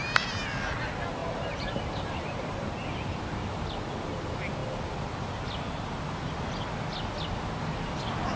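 Open-field ambience: steady background noise with faint, short high chirps scattered through it and a sharp click about half a second in. Right at the end comes a loud sharp crack, a cricket bat striking the ball just after the bowler's delivery.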